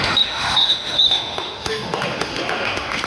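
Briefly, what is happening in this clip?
A basketball game on a hardwood gym floor: a ball bounces amid many players' and spectators' voices that echo in a large hall.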